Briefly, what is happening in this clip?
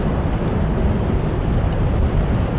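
Steady rushing noise of wind on the microphone mixed with moving water, strongest in the low end.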